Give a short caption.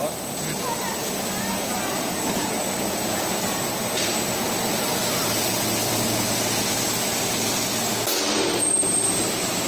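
Automatic wide-panel sanding machine running, its motors, spinning sanding heads and brush rollers and dust extraction making a loud, steady whir with a low hum.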